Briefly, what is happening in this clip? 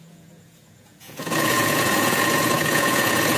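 Sewing machine stitching a seam through cotton fabric at a steady speed.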